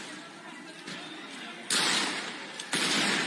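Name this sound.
bang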